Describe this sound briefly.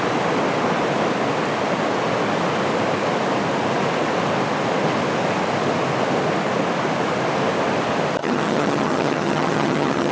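Mountain stream rushing over rocks: a steady rush of flowing water.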